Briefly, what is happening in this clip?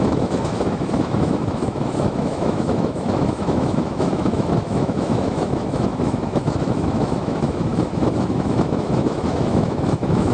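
Passenger train running steadily at speed, heard from an open coach window: a continuous rumble of wheels on the track.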